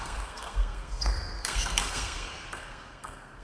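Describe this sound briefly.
Table tennis rally: the ball clicking off bats and the table in quick exchanges, with shoes squeaking on the court floor and thuds of footwork.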